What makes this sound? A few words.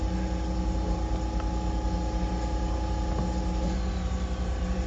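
electrical hum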